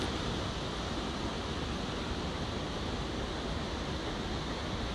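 Water rushing steadily through rapids, heard as an even, unbroken hiss.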